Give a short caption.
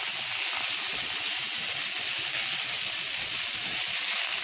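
Chicken kofta balls sizzling steadily in hot oil in a frying pan, with a couple of light taps as they are lifted out with tongs.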